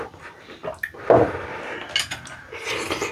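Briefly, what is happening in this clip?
Close-up eating sounds: wet slurps and chewing of saucy tteokbokki rice cakes, in a string of short bursts, with a few sharp clicks of chopsticks against the dishes.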